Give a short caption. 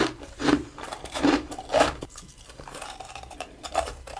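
Close-up biting and chewing of crunchy, flaky humidifier freezer frost.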